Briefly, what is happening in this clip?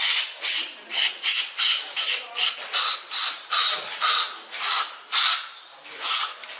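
A Kia Picanto throttle body being cleaned with carburettor cleaner.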